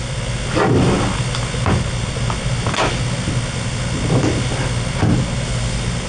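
Handling noise: about five short knocks and clicks as a tablet and a small silicone suction-cup Bluetooth speaker are lifted and moved against a table, the sharpest about three and five seconds in, over a low steady hum.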